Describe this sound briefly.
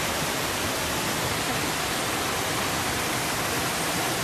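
Shallow rainforest stream rushing over boulders in small cascades: a steady, even rush of water that does not change.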